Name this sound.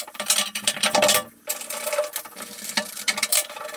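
wooden boards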